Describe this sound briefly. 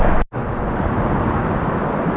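Steady background rumble of distant traffic and industrial surroundings.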